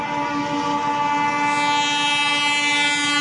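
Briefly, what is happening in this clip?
WDM3D diesel locomotive horn approaching.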